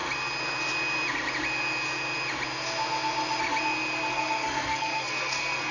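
3D printer running a print: its stepper motors whine in steady tones that start, stop and change pitch every second or so as the axes move, over a steady low hum.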